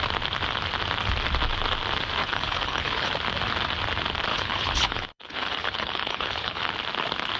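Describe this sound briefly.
Steady rain falling, a dense even hiss.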